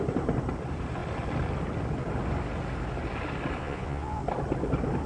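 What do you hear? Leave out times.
Distant fireworks fired from the top of a skyscraper.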